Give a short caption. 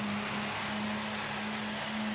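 A Ford 9600 Limited Pro Stock pulling tractor's turbocharged diesel engine running flat out under load as it drags the sled down the track.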